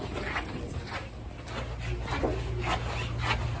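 Footsteps on a tiled floor, with a few short higher-pitched sounds among them, over a steady low hum.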